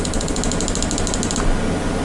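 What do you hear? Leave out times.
Computer mouse scroll wheel ticking through its notches.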